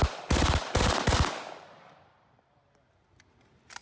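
HK MP5 submachine gun firing three short full-auto bursts in quick succession, the shots fast and closely spaced, with the echo fading away about half a second after the last burst. Two faint clicks come near the end.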